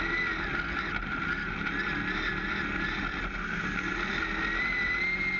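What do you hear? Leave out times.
Dirt-track race car's engine, heard loud from inside the cockpit under racing load.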